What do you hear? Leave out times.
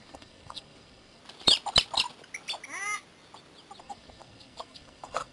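Domestic chickens clucking and peeping while foraging.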